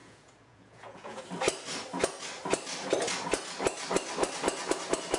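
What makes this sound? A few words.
stationary engine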